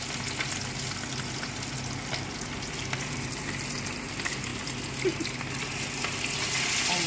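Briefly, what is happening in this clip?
Battered food deep-frying in hot oil in a pan.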